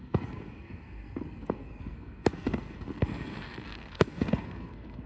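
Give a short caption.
Fireworks going off on several sides: sharp bangs at irregular intervals, some loud and others faint.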